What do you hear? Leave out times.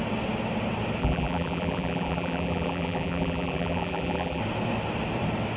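Steady mechanical drone of a machine or motor running at an even pace.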